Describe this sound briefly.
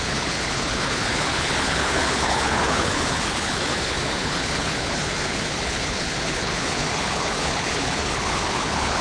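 River water pouring over a weir, a steady rushing.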